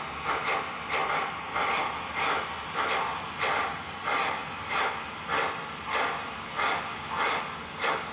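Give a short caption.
Steam exhaust chuffing from the Proto-Sound 3.0 sound system of an MTH HO-scale Erie 2-8-8-8-2 Triplex steam locomotive.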